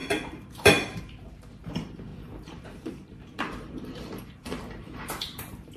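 Cutlery clinking against plates and dishes: a sharp clink right at the start and another about half a second in, then fainter scattered clicks.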